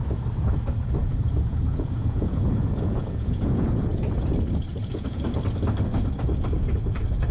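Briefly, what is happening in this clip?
Portable steel roller coaster train rolling along its track: a steady low rumble full of rapid clacking.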